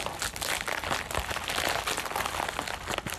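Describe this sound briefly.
White padded poly mailer crinkling and rustling in irregular crackles as hands tug and pick at it, trying to tear it open.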